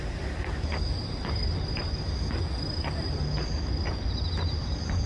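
Insects trilling steadily in one high, unbroken tone, with footsteps on a path about twice a second over a low rumble.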